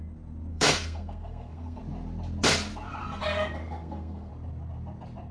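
9mm airsoft pistol fired twice, about two seconds apart: two sharp cracks.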